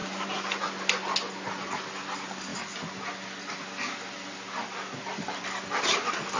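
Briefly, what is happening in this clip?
Two German Shepherds play-fighting at close range: panting, with many short sharp clicks and scuffles scattered through.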